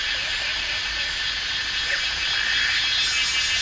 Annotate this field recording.
Cicada sounds, Bird sounds, Frog sounds